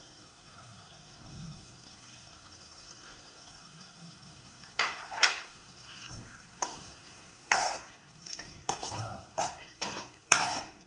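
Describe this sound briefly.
A steel spoon scraping and clanking in a pan as chicken in a thick green mint masala is stirred, over a faint frying sizzle.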